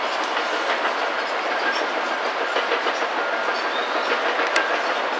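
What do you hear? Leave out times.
A Shinano Railway train running past, a steady noise throughout.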